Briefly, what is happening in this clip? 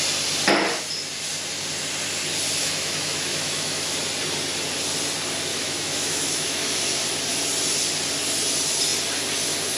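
Steady machine noise, a low hum with a hiss over it, broken by two sharp knocks.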